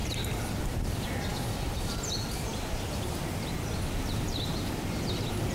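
Small birds giving short, high chirps every second or so, several sliding down in pitch, over a faint, steady low rumble of outdoor background noise.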